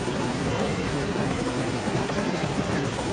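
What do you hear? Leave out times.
Waterfall: falling water rushing steadily, an even, unbroken noise that does not change.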